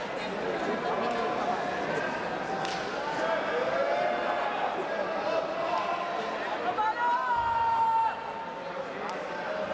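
Indistinct voices of spectators and coaches calling out and chattering in a sports hall during a jiu-jitsu match. Near the end a steady held tone lasts about a second and is the loudest sound.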